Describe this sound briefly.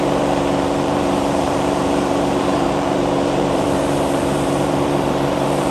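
Belt sander running with a steady motor hum.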